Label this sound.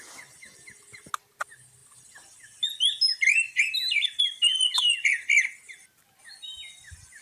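bird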